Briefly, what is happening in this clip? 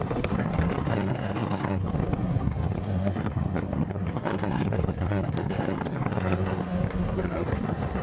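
Quadcopter drone's motors and propellers humming steadily, heard through the drone's own camera, with wind rushing over the microphone.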